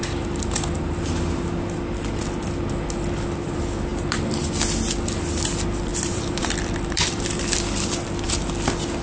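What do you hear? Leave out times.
Pages of a large glossy photobook being turned by hand.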